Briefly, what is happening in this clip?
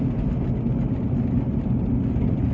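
Car driving on an unsealed red dirt road, heard from inside the cabin as a steady low rumble of tyres and engine.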